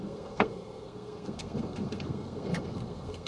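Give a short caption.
Steady buzzing of insects, with a run of about eight short high chirps early on. A few sharp knocks.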